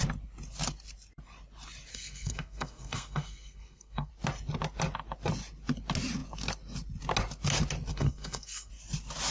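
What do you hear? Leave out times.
Handling noise of foam model-aircraft wing panels being fitted onto their joiner tubes and against the fuselage. Irregular clicks and knocks come with stretches of foam rubbing and scraping.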